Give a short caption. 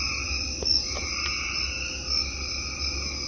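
Night chorus of insects trilling steadily and high.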